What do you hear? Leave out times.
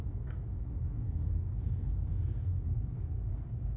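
Steady low rumble of a car in motion, heard from inside the cabin: road and engine noise with a few faint clicks.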